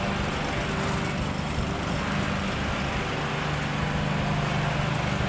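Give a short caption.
Petrol rotary push mower running steadily while being pushed over brick pavers, with a few sharp ticks of grit and debris striking the blade deck.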